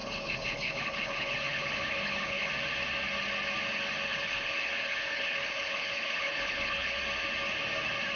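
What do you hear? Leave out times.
Haas TL-2 CNC lathe spindle turning an unbalanced hydraulic swivel part at about 300 rpm, with a steady machine whine and a low rumble.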